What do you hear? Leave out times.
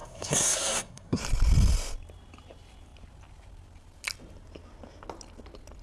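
Close-miked chewing and crunching of oatmeal topped with almonds and Oreo cookies, with many small crisp clicks.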